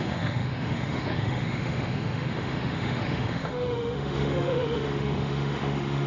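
Outboard motor of a small open skiff running at steady speed as it passes, over the wash of water. The engine's tone changes abruptly about three and a half seconds in.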